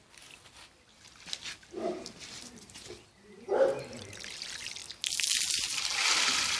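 Water splashing onto the top of a water-filled plexiglass tank packed with hydrogel beads, a loud even rush from about five seconds in to the end. Before it, faint trickling, broken by two short voice-like sounds, the louder about three and a half seconds in.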